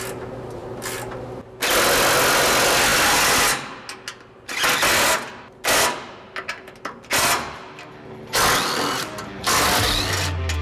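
A hand socket ratchet clicks as it turns a bolt, then a cordless DeWalt driver runs down the bolts: one long burst of about two seconds, then several short bursts as each bolt is snugged tight.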